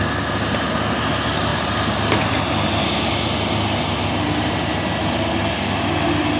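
Steady rumble of a moving vehicle, with a single sharp click about two seconds in.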